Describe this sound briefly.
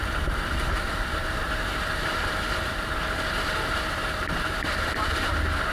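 Small motorboat under way: its engine runs steadily under the rush of water along the hull and wind buffeting the microphone, with a few short knocks from the hull.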